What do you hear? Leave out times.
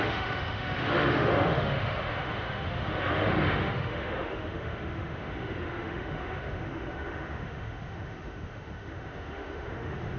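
Airbus A321neo's Pratt & Whitney geared turbofan engines at takeoff thrust as the airliner rolls and climbs past.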